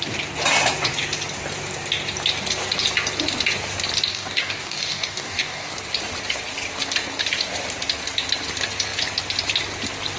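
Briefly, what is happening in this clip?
Batter-coated kepok banana fritters frying in hot oil in a steel wok, sizzling with a dense, continuous crackle of small pops.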